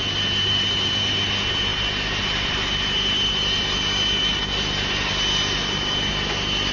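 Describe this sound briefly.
Jet airliner's engines running as it taxis slowly, a steady high whine over a low hum.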